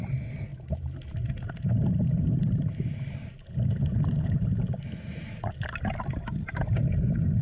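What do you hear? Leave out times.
Underwater diver's breathing through a regulator.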